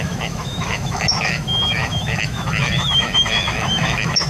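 Waterfowl calling: a run of short, repeated quacking calls mixed with brief warbled notes. Two sharp high chirps come about three seconds apart, over a steady low rumble.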